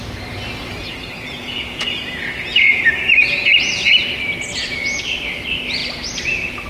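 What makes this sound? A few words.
budgerigar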